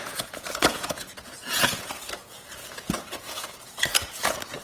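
Small paperboard box being opened by hand: the tuck flap is worked loose and lifted, with irregular scraping and rubbing of cardboard and a few short clicks and snaps, the sharpest right at the start.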